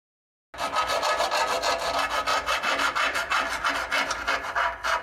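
Flat hand file rasping back and forth on the burred edge of a hole-sawed hole in a steel truck frame rail, quick even strokes about five a second, starting suddenly about half a second in. It is deburring the hole so the new mount will bolt up flush.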